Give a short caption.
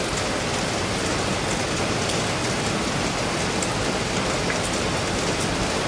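Steady rain falling on wet stone paving, an even hiss with a few faint ticks of drops.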